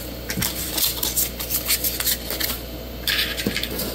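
A stack of Pokémon trading cards handled in the hands: faint rustling and a few soft taps as the cards slide against each other.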